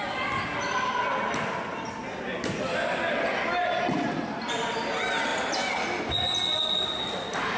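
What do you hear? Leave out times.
Basketball bouncing on a hardwood gym floor during a youth game, under a steady din of kids' voices and shouts that echo in a large gymnasium. A brief high squeak comes late on.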